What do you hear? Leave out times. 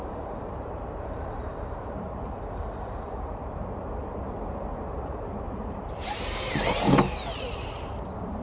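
Cordless drill boring drainage holes through the bottom of a plastic tub.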